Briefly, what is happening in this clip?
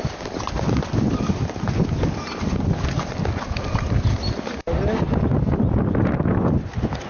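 Horse hooves clip-clopping as a horse is ridden along a trail, heard from the saddle as a run of irregular knocks.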